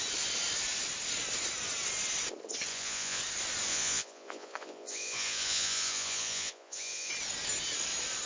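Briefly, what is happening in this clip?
Handheld circular saw cutting into an old timber sleeper.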